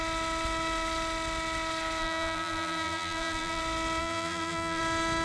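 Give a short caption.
Spyhawk RC plane's electric motor and propeller whining at a steady pitch in cruising flight, heard close up through the onboard keychain camera, with wind rush over the airframe swelling at times.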